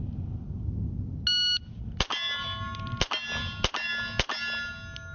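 A shot timer's start beep, then four shots from a 9mm Walther PPQ pistol, each answered by the ring of a steel target being hit. The beep comes about one and a half seconds in, and the shots follow over about two seconds, less than a second apart, the steel ringing on after the last.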